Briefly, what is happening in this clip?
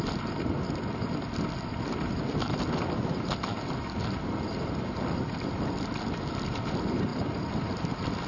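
Wind buffeting and road rumble picked up by a handlebar-mounted GoPro Hero 2 on a bicycle rolling over a paver-stone path: a loud, steady, low rumble that rises and falls without a break.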